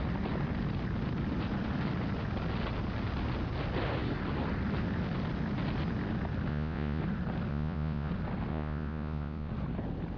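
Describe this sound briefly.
Wind rushing and buffeting over the microphone of a skier going fast, about 45 km/h, with skis hissing and scraping on groomed snow.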